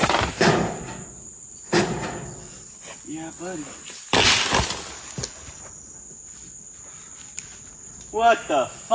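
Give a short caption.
A few sharp knocks.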